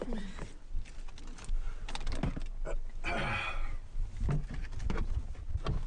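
Handling noise from climbing into a pickup truck cab: a run of knocks and clicks, with a burst of rustling about three seconds in, over a steady low rumble.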